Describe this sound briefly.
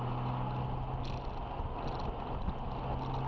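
Touring motorcycle engine pulling steadily at road speed, with wind rushing over the microphone.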